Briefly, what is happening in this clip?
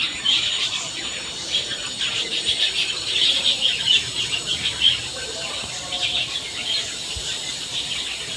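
Birds chirping constantly, many short chirps overlapping into a steady chatter.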